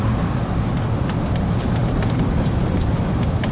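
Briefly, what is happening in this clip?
Road traffic noise.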